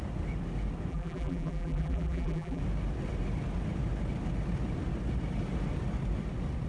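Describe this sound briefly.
Steady low rumble of road and tyre noise inside a moving car.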